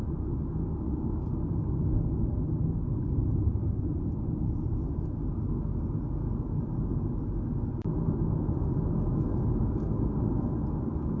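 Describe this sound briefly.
Steady low rumble of a car driving at an even pace, road and engine noise with no change in speed.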